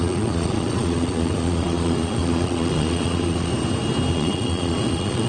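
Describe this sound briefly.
Steady turbine rumble with a constant high whine, typical of a parked Antonov An-124-100's auxiliary power unit running on the ramp while its nose visor is raised.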